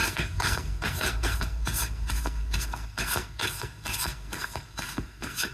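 A deck of cards being shuffled by hand: a quick run of soft card clicks and slaps, several a second, that thins out near the end.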